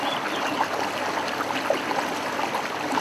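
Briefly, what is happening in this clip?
Mountain torrent rushing steadily.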